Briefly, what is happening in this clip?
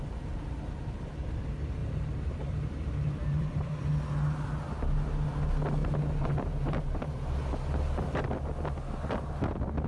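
Steady low rumble with wind on the microphone.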